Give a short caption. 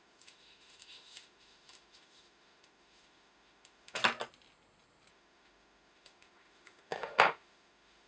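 Fly-tying scissors and a spool of monofilament line being handled: a few short, sharp clicks and snips.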